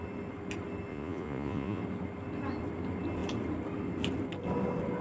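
Steady background rumble with a faint hum throughout, with a few short, soft clicks of eating: fingers mixing curry into rice and mouth sounds of chewing.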